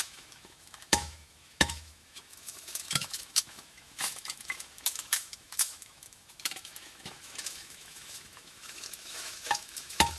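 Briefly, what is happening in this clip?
Hatchet chopping firewood into small pieces: irregular sharp knocks of the blade striking wood, several of them heavier with a dull thud, and lighter ticks and taps in between.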